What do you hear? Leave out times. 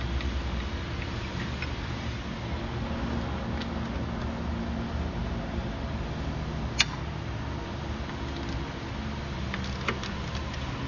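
A few sharp metallic clicks and taps of hand tools working on the engine's crankshaft and connecting rods, over a steady low hum.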